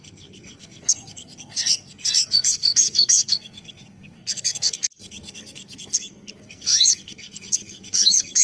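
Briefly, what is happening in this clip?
Male olive-backed sunbird singing: a string of sharp, high chirps and short trills.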